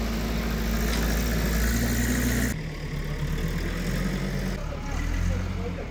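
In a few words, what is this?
siren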